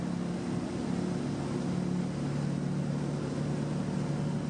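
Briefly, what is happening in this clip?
Motorboat engine running steadily at towing speed, a steady hum over the noise of wind and rushing water from the wake.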